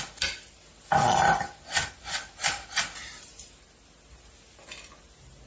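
Chef's knife mincing garlic on a wooden cutting board: quick chopping strokes, a few a second, with one longer, louder scraping stroke about a second in. The chopping stops about three and a half seconds in.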